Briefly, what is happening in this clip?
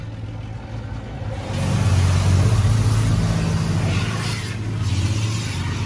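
High-pressure water jets of a Laserwash G5 touchless car wash spraying against the car, heard from inside the cabin as a loud hiss over a steady low hum.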